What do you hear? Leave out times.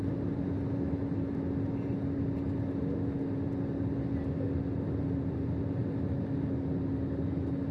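Airbus A320's CFM56-5B engines running at takeoff power during the initial climb, heard inside the cabin: a loud, steady drone with a constant low hum.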